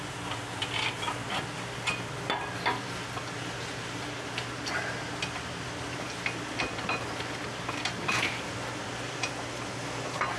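Irregular metallic clinks and knocks of a 2005 Acura MDX's front brake caliper being handled and fitted back over the brake rotor, over a steady low hum.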